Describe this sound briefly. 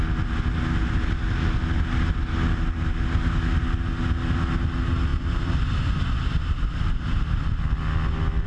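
Bajaj Pulsar 200 single-cylinder four-stroke engine, stock but fitted with an aftermarket exhaust, running at high revs under race load.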